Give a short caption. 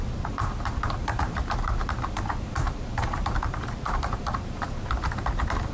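Typing on a computer keyboard.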